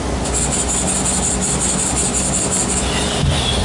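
Cake flour being sifted through a fine wire-mesh sieve, shaken in quick even strokes, about six a second, with a faint, high, scratchy hiss. The sifting stops about three seconds in, and a soft knock follows.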